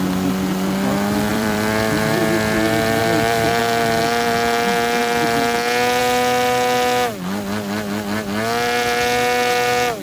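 Desert Aircraft DA-70 twin-cylinder two-stroke petrol engine of a large RC aerobatic plane running on the ground at a steady high speed. About seven seconds in it is throttled down sharply, wavers briefly and comes back up, then it is throttled back near the end.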